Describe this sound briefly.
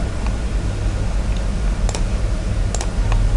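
Computer mouse clicking.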